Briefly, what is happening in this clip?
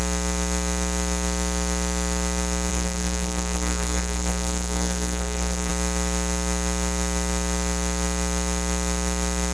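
Steady electrical mains hum with a long row of buzzing overtones over a faint hiss.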